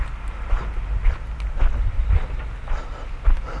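Footsteps on dry sandy ground as someone walks, faint and irregular, over a steady low rumble.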